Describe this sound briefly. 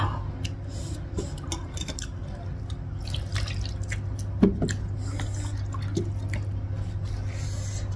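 Hands being rinsed in a small bowl of water after eating with the fingers.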